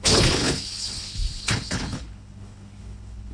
balloon noise deflated
ballon, clown, delated, funny, noise, party